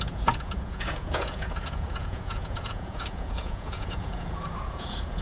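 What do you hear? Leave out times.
A steady low rumble under scattered light clicks and taps as hands work at the rear strut top mount inside the car.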